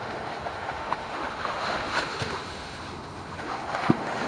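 Water splashing and sloshing as several dogs swim through shallow lake water, with a few sharper splashes near the end.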